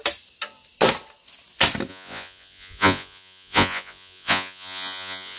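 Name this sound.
tool strikes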